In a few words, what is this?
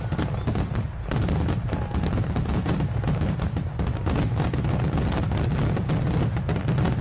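fireworks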